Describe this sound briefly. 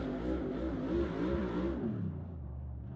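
Dirt-track modified race car's V8 engine running laps, its pitch climbing and falling again and again as the throttle is opened and lifted.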